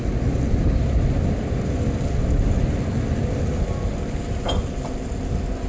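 Low, steady rumble of a ro-ro ferry's engines running at the berth, with a brief high chirp about four and a half seconds in.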